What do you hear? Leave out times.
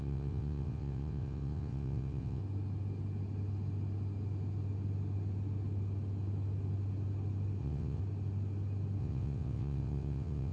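An ATR 72-500's Pratt & Whitney PW127 turboprop engines and propellers heard from inside the cabin: a loud, steady, unchanging drone with a strong low hum.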